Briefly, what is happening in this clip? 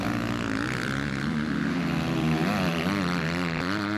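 Motocross bikes racing on a dirt track, their engines repeatedly revving up and falling off as they take the jumps and corners, several engines overlapping.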